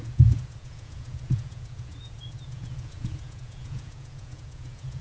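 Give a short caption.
Barn owlets shuffling and feeding on the floor of a wooden nest box: faint scuffs and soft knocks.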